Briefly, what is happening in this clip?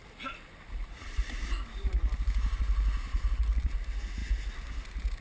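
Wind buffeting the camera microphone.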